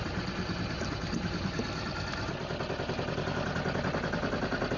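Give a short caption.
A fishing boat's engine running steadily with an even, rapid pulsing hum.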